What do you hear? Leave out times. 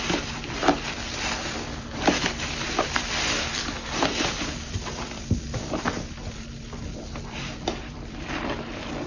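Soapy sponge with a grid-scored face being squeezed and wrung by hand in a bowl of sudsy water, squelching, with suds crackling and water splashing and dripping in repeated swells, broken by sharp wet pops.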